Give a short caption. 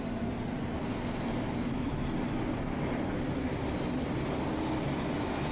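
Steady rumbling noise of storm wind and heavy seas heard aboard an oil tanker in a gale.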